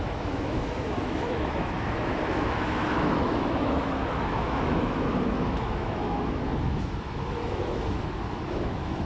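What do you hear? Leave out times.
Steady road traffic noise with cars passing now and then, mixed with wind rush on the microphone of a camera riding on a moving bicycle.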